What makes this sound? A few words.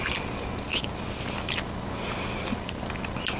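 chewing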